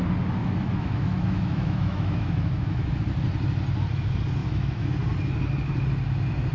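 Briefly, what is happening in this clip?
City street traffic: motor vehicles running and going past.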